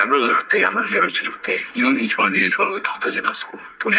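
Speech only: a single voice talking continuously with only brief pauses, as in a read news report.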